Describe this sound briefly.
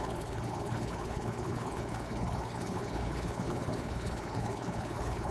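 Small motor in a miniature thresher running steadily, spinning a spiked threshing drum through a belt: an even mechanical hum with an uneven low throb underneath.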